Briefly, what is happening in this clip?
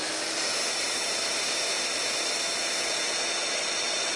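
Makita 9403 4x24-inch belt sander running with a loud, steady whine while a wooden stick is pressed against the belt to grind it down. The motor is switched off and coasts down with falling pitch.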